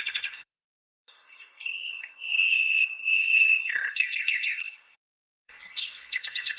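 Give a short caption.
Sikatan londo songbird singing.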